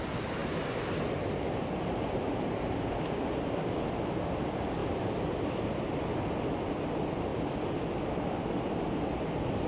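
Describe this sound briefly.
Steady rush of a fast, churning river running in rapids, an even, unbroken sound of white water.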